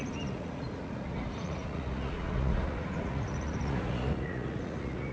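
Steady distant rumble of rail-yard and town noise, with a small bird giving three short runs of high, quickly repeated chirps.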